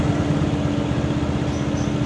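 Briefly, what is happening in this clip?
A motor scooter rides up and idles.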